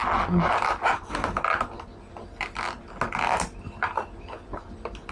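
Latex balloon being handled and twisted in the hands: rubbing and scraping noises, loudest in the first two seconds and again about three and a half seconds in, with scattered small clicks.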